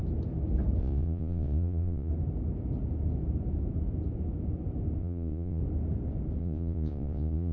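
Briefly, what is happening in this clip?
A bus on the move: a steady low rumble of engine and road noise.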